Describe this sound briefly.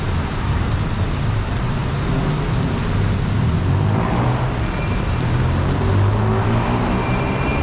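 Busy city road traffic: a steady wash of engine and tyre noise.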